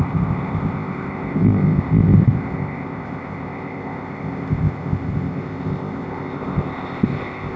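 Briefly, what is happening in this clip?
Komatsu D65PX crawler dozer's diesel engine running steadily under load as it pushes a pile of soil, with wind gusts buffeting the microphone now and then.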